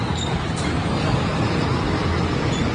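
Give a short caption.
Loaded UD Quester logging truck, a tractor-trailer carrying logs, driving past close by: steady diesel engine and tyre noise.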